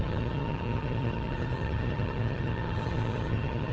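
Kioti tractor's diesel engine working under load as the front loader pushes round bales along a trailer, heard from inside the cab, with a steady high whine over the engine hum. Two brief hisses come about one and a half seconds in and again about three seconds in.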